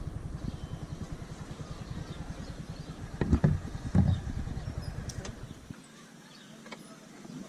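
Small motor scooter engine running at low speed, which cuts off suddenly about two-thirds of the way through as it is switched off. There are two thumps a little after the midpoint.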